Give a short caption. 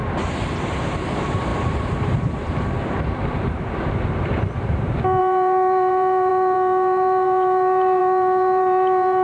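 Narrow gauge diesel locomotive running with its train: a steady din of engine and wheels on rail, the engine note slowly rising.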